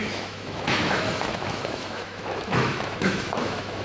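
Sparring strikes landing: gloved punches and kicks hitting gloves, guards and bodies in a series of dull thumps, one about a second in and three close together near the end, over background voices.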